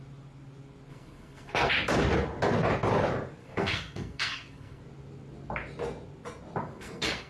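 Pool balls struck hard with a cue and slammed into the table's pockets: a cluster of loud knocks and clacks starting about two seconds in, and a second run of sharper knocks near the end.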